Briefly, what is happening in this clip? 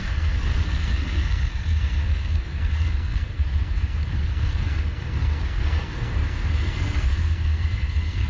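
Ducati Multistrada's L-twin engine running at road speed, heard through a steady low rumble of wind on the microphone.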